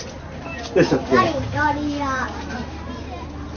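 Voices of onlookers talking, children among them, with a few raised exclamations about a second in.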